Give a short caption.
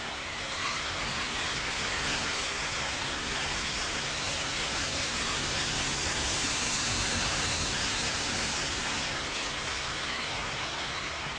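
Steady, loud rushing hiss of air streaming over the onboard camera of an FPV Raptor model plane in flight.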